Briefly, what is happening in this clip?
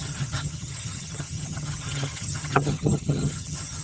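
Steady hiss of a mountain bike riding up a dirt singletrack: tyres rolling on packed dirt and air rushing over the microphone, with scattered small knocks and clicks from the bike.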